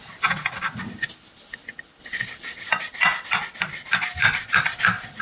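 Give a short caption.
Kitchen knife sawing through a baked loaf cake and its browned crust on a plate.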